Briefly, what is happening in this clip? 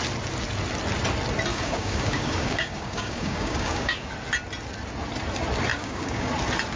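Eggs frying in a wide metal pan of hot oil, sizzling steadily. A metal spatula and ladle scrape and clink against the pan now and then.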